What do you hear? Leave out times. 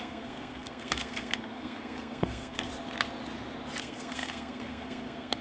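Protective plastic film being peeled off an acrylic sheet by hand: scattered crackles and crinkles as the film pulls away, over a steady low hum.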